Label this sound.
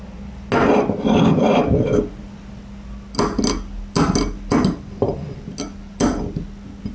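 magnet on wrench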